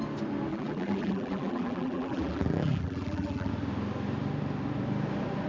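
Motorbike engine running, with one sudden louder rev about two seconds in that falls back to a steady run.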